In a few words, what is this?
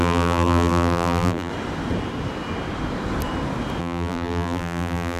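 fire engine siren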